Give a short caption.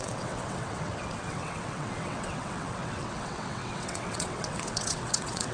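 Hedgehogs foraging in grass.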